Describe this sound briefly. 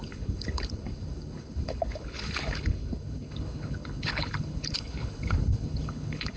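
Hands groping and splashing in shallow muddy water, with small scattered splashes and sloshes.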